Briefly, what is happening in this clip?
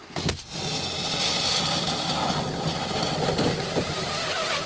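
A sharp crack.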